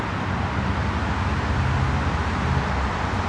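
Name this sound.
ambient noise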